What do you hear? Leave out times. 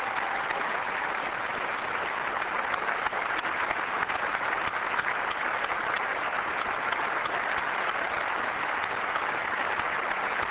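Large audience applauding steadily, a dense unbroken wash of clapping.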